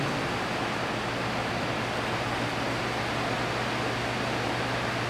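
Electric pedestal fan running: a steady, even rush of air with a low steady hum beneath it.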